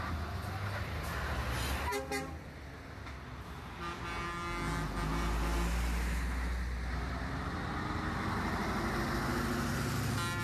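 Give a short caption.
Heavy trucks driving past with their engines revving up, and truck air horns sounding.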